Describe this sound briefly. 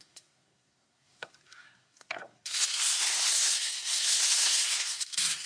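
A knife cutting through potatoes onto a wooden chopping board, a few sharp knocks.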